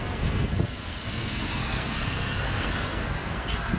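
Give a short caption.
Steady road traffic noise of cars passing on a wide city avenue.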